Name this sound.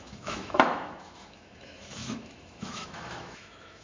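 cleaver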